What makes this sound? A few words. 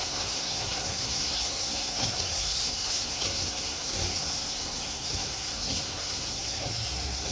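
frying food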